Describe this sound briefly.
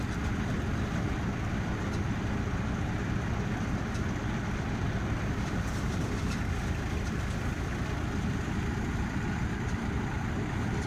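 Kisaan paddy thresher running steadily under load as bundles of rice are fed into its drum, over the continuous running of the tractor engine that drives it, with a fine crackle of straw and grain passing through.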